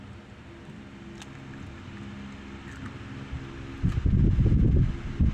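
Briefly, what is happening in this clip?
A steady motor hum, like a running fan.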